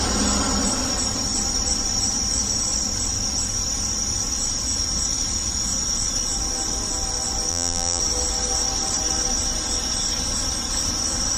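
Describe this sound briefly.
Insects trilling steadily at a high pitch, with a low rumble underneath.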